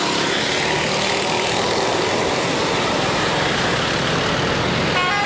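Tour bus passing close, with loud steady road noise. Near the end a multi-tone 'telolet' bus horn sounds a quick run of short notes.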